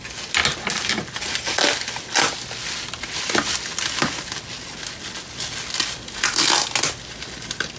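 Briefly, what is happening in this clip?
Gift packaging being unwrapped by hand: irregular crinkling and tearing of wrapping, with a few sharper rustles now and then.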